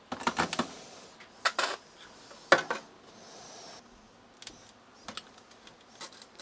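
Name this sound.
cordless drill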